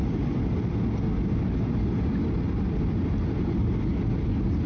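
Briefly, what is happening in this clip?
Steady low rumble inside a Boeing 737 airliner's cabin on final approach: the jet engines and the rush of air over the lowered flaps, heard from a window seat over the wing.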